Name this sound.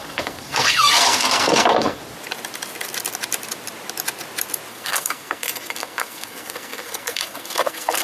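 hose clamp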